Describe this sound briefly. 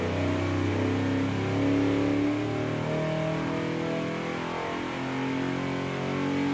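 Carbureted 582-cubic-inch big-block Chevy V8 running hard under load on an engine dynamometer, a loud full-throttle dyno pull.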